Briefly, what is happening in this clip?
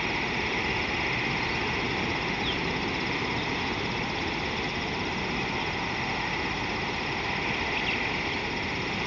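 Steady outdoor ambience at a watering hole.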